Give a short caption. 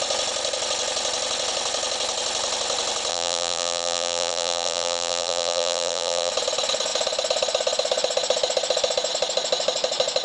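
Model horizontal steam engine running fast, a steady clatter of rapid exhaust beats and hiss.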